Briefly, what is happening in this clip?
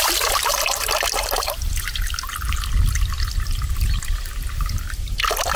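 Spring water trickling from a fountain spout into a concrete trough.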